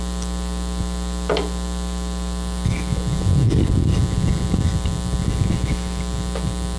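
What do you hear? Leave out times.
Steady electrical mains hum.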